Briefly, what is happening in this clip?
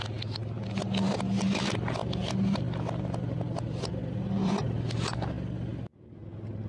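Plastic toy remote controls being crushed under a slowly rolling car tyre, the plastic cracking and snapping in a quick run of sharp cracks, over the steady low hum of the car's engine.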